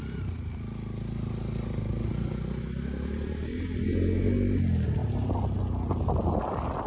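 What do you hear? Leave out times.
Motorcycle engine running on the move.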